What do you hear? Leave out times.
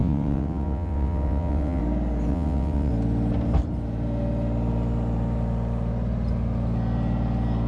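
Kobelco mini excavator's diesel engine running at steady working revs while the arm and bucket dig soil, heard from the operator's seat.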